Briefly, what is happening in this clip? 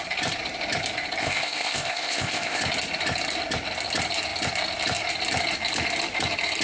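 Fleischmann toy steam engine running on compressed air, clattering at a rapid, even beat as it drives a small tinplate Wilesco carousel.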